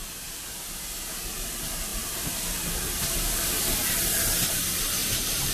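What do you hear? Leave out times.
GWR Hall class steam locomotive No. 4930 drawing slowly into a station and passing close by, its steam hiss growing louder as it comes alongside, over a low rumble of wheels on the rails.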